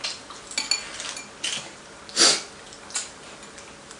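Metal chopsticks clicking against ceramic bowls and plates as people eat, a handful of light clinks with one louder knock about two and a half seconds in.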